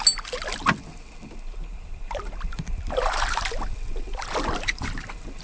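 Small fishing boat on the water: two swells of rushing water and wind noise, with a couple of sharp knocks about half a second in and a steady low hum underneath.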